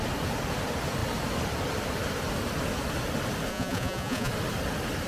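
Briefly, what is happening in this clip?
Rapids and a small waterfall rushing over granite ledges.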